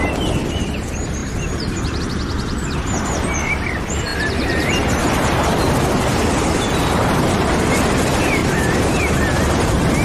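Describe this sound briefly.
Background outdoor ambience: a steady rushing noise with small birds chirping and trilling over it.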